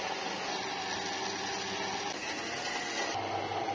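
Steady mechanical whirring noise, which changes abruptly about three and a half seconds in.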